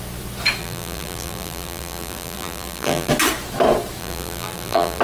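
Glass bottles and a shot glass knocking and clinking on a wooden tabletop as they are set down. One faint click comes about a second in, a cluster of sharp knocks follows a little past halfway, the loudest among them, and two more come near the end.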